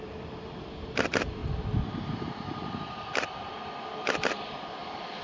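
Airbus A320neo airliner taxiing with its jet engines at idle: a steady low rumble with a faint whine. About five sharp clicks cut through it, two close together about a second in, one in the middle and two more close together near the end.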